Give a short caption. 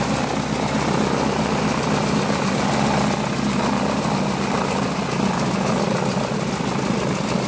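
North American T-6 Texan's nine-cylinder Pratt & Whitney R-1340 Wasp radial engine running steadily.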